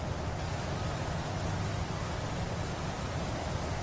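Steady, even rushing noise with a low rumble underneath. It sets in abruptly and holds at one level.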